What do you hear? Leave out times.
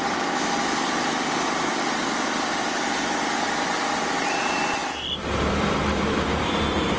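Diesel multiple unit engines idling steadily with a low, regular throb.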